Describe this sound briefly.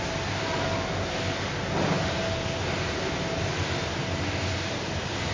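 Meyn automatic poultry evisceration line running: a steady machine din with a constant whine and a low hum. Occasional short metallic knocks.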